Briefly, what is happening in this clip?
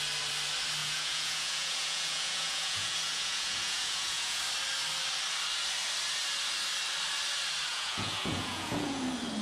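Corded angle grinder grinding a metal bar: a loud, steady hiss over a low motor hum.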